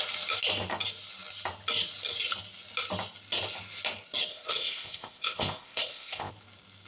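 Perforated steel ladle stirring and scraping tomatoes and shallots frying in oil in a clay pot: irregular scrapes and knocks of the ladle over a steady sizzle.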